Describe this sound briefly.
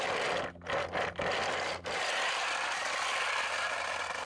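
Plastic wheels of a toy convoy truck rolling over rough asphalt: a loud, gritty rattle with a low hum underneath.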